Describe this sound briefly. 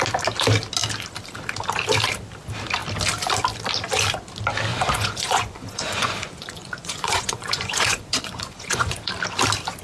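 Hands squishing slime in a glass bowl.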